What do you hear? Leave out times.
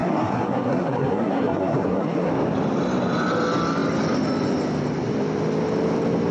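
Aprilia Tuono V4 1100 motorcycle's V4 engine running at road speed under a steady rush of wind noise.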